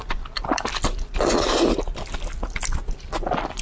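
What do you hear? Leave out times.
Close-up eating sounds of wide flat noodles in sesame sauce: repeated wet slurps as strands are sucked in, with chewing and biting between them.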